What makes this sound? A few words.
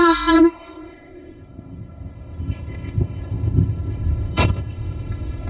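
train horn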